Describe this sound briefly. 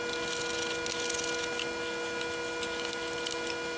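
Small clicks, taps and scrapes of a screwdriver, plastic casing and circuit board being handled as a handheld oscilloscope-multimeter is taken apart, over a steady faint hum.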